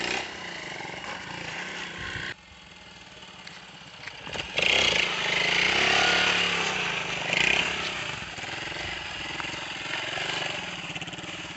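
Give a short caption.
Small street motorcycle engine revving up and down as the bike is held in wheelies, the pitch rising and falling with the throttle.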